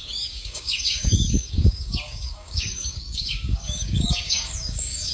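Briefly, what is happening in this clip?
Birds chirping, a quick run of short, high, rising chirps over a low rumble with occasional thumps.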